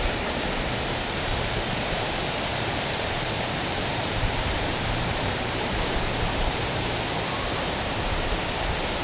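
Steady rushing of a high, muddy creek running fast beside the path: an even, unbroken hiss.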